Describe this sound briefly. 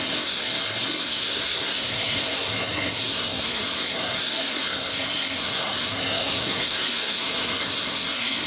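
Linax K-30ENV floor grinder running steadily on a concrete floor, together with its connected dust extractor: a loud, unbroken machine noise of motor hum under a strong high hiss.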